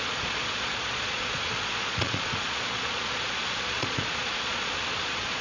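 Steady low hiss of room tone and microphone noise, with two faint clicks about two seconds apart.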